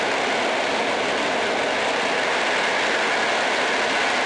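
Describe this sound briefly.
ČD class 460 electric multiple unit running at speed, heard from inside the carriage.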